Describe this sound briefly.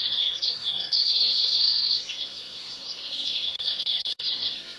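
Small birds singing.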